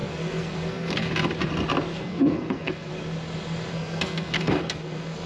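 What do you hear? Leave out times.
Cat 308E mini excavator's diesel engine running.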